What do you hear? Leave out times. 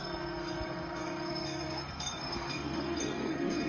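A 1/8-scale ride-on miniature train running along its track with a low, steady rumble of wheels.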